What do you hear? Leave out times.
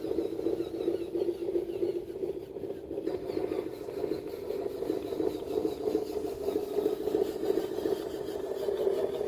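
Steady truck engine sound from a loaded radio-controlled model truck driving along, one continuous drone with a slight waver.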